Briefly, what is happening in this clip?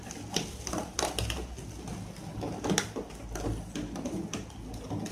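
A steel spoon scraping and spreading a thick corn-and-cheese topping over a slice of bread, with irregular light clicks and taps as the spoon scoops from a plastic box.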